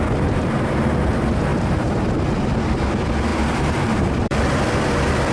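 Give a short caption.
Passenger ferry's engines running steadily while underway, a continuous low drone with the rush of wind and water over it.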